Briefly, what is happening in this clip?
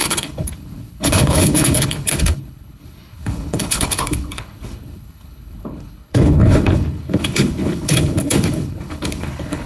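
Irregular clicks, taps and knocks of hands fitting a metal strain-relief clamp and a four-wire dryer power cord at the back of a dryer.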